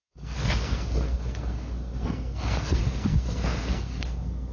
Moving bed sheets